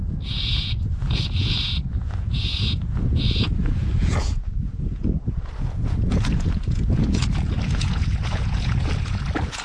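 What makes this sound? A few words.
water splashing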